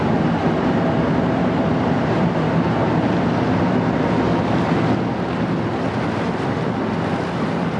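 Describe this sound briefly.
Inland motor tanker Stolt Mosel under way: its diesel engine runs with a steady low hum beneath a loud, constant rush of wind on the microphone and water from the passing hull and bow wave.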